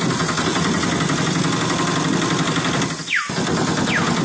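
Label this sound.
motor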